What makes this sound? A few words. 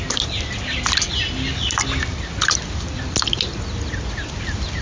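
fish in bowl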